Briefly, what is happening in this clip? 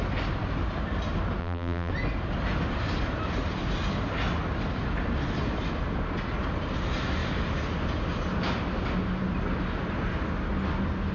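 EMD SD40-2XR diesel-electric locomotive and freight cars moving during switching: a steady diesel rumble with irregular clicks and clacks of wheels over rail joints.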